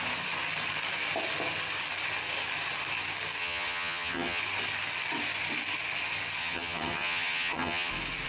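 Green ground masala paste sizzling in hot oil with fried onions in a non-stick frying pan while being stirred with a spatula. Several sharp knocks and scrapes of the spatula against the pan break the steady hiss, the loudest about seven seconds in.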